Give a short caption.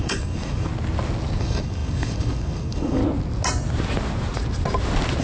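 Hunting gear being handled and packed up.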